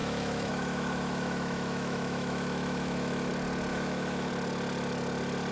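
A sailboat's auxiliary engine running steadily while the boat motors along, a constant engine hum.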